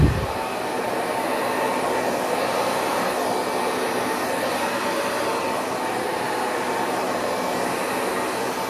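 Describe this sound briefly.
Hand-held hair dryer blowing steadily on its low, cool setting, pushing wet acrylic paint across canvas in a Dutch pour.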